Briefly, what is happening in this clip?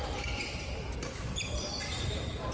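Badminton play in a large hall: rackets hitting a shuttlecock and shoes thudding on the wooden court floor, as repeated short sharp knocks. Voices from people around the hall run underneath, and the hall gives everything an echo.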